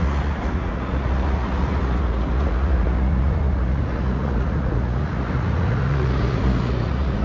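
Street traffic noise: cars and engines running past, a steady low rumble.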